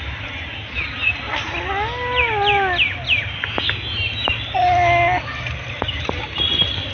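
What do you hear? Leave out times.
Birds chirping.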